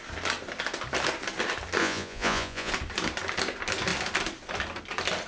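Brown paper wrapping crinkling and rustling as it is unfolded by hand, a rapid, irregular crackle.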